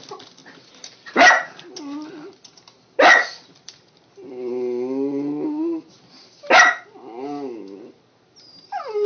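Two small dogs alert-barking at a rabbit outside: three sharp barks, with long, drawn-out pitched growls in between and toward the end, the last one sliding slightly lower.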